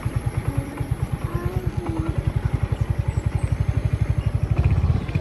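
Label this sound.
motorcycle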